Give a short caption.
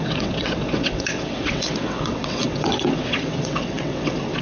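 Someone chewing crunchy cubed radish kimchi, with sharp clicks of metal cutlery on a glass bowl.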